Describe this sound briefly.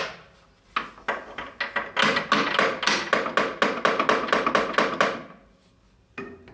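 Metal knocks and scraping as coke ash is cleared out of a small steam locomotive's ash pan with hand tools.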